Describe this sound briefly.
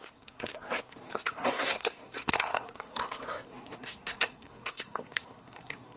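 Close-miked eating of cooked crayfish: irregular crunches and cracks as shell is bitten, with wet sucking and chewing of the meat.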